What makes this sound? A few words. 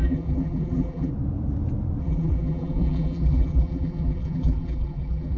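car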